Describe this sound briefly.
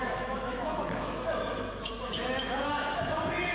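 Players' shouts and calls over the thuds of a futsal ball being kicked and bouncing on a hard indoor court, echoing in a large sports hall.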